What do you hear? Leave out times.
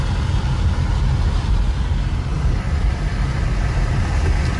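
Steady low rumble of a car driving slowly on wet pavement, heard from inside the cabin: engine and tyre noise.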